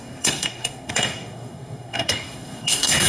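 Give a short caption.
Steel 17 mm wrench clinking on the mill head's mounting bolts.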